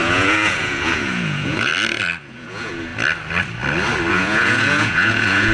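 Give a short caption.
Dirt bike engine under race riding, its pitch rising and falling over and over as the throttle is opened and closed through the gears.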